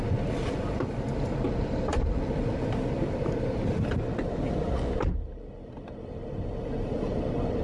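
Car door shutting with a sharp thud about five seconds in. Before it there is open-air background noise with scattered clicks and knocks; after it only the muffled low hum of the closed cabin remains.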